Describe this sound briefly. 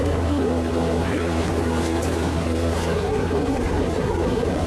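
Tractor engine running steadily, a constant low drone.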